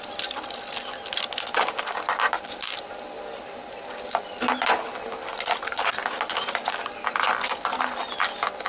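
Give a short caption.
Irregular clicks, taps and scrapes of the Amstrad E-mailer Plus's plastic screen housing being unscrewed with a screwdriver and prised apart.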